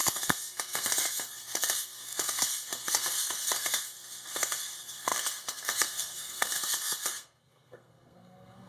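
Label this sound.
welder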